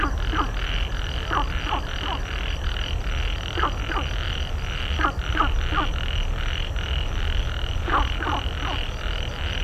Dazhuwei, Tamsui Dist., New Taipei City - Frog chirping
Frog calls, Beside the river, traffic sound
Sony PCM D50